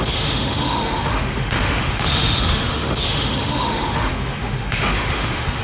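Basketball bouncing on a hardwood gym floor as it is dribbled, a few sharp bounces at uneven intervals, with short high squeaks of sneakers on the floor.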